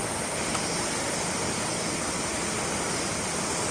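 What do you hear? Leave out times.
Steady, even rushing noise with a thin, constant high whine above it and a few faint ticks.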